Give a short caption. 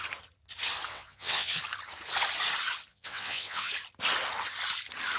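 Creek water sloshing and splashing through a floating mesh sifting screen as wet gravel is stirred and washed by hand, in repeated surges with short breaks.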